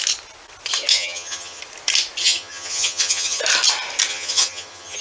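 Small irregular clicks and scrapes of hard plastic and a metal screw as the head of a TrackMaster Sir Handel toy engine is screwed back on, with a longer scraping rustle about three and a half seconds in.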